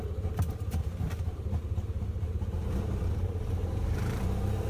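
Auto-rickshaw (tuk-tuk) engine running loud as it drives, heard from inside the open passenger cabin, with a few sharp clicks in the first second and a half.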